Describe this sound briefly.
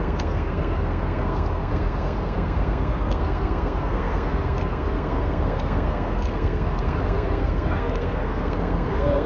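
Steady outdoor background hum and noise with faint distant chatter, broken by a few light clicks.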